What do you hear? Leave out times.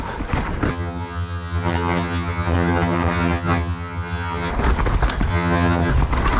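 Mountain bike running down a dirt trail: tyres rumbling over the ground, with many short clicks and rattles from the bike over bumps and wind buffeting the microphone.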